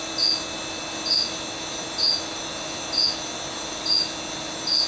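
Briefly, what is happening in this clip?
A cricket chirping.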